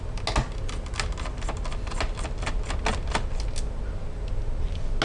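Screwdriver turning out the bottom screws of a Toshiba Satellite A665 laptop: a run of irregular light clicks and ticks, with a louder clatter near the end.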